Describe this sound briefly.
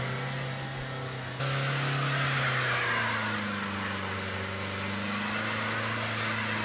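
Peugeot 207 hatchback's engine revving hard under the load of a towed caravan, its note rising and falling.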